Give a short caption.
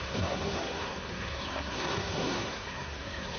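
Fast-flowing river water rushing and lapping against the bank rocks, a steady wash of noise with wind buffeting the microphone.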